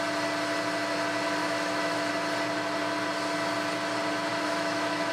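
Metal lathe running while facing the end of a steel workpiece: a steady hum with a clear whine from the drive. It cuts off suddenly near the end.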